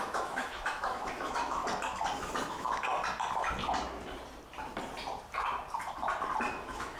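Dog lapping water from a bowl, a quick run of wet splashy laps, with dog claws clicking on the concrete floor.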